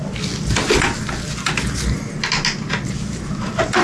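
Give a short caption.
Small clicks and knocks of an inline skate.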